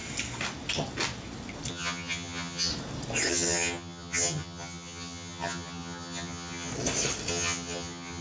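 Someone eating soup: a wooden spoon and chopsticks clicking against ceramic bowls, a loud slurp of broth from the spoon about three and a half seconds in, and a second, softer slurp near the end.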